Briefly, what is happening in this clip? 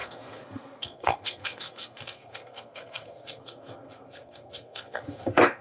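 Hands handling paper craft pieces on a tabletop.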